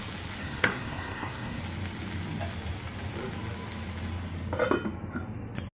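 Capsicum, onion and tomato sizzling in a nonstick kadai as a wooden spatula stirs them, with a sharp knock about half a second in. Near the end a few clatters come as the glass lid is set on the pan, then the sound cuts off suddenly.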